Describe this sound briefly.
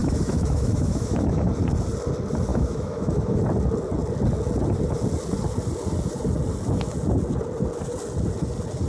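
Longboard wheels rolling fast down an asphalt road, a steady loud rumble, from a Kebbek hairpin board on Paris trucks. Wind buffets the phone's microphone, with gusts coming and going.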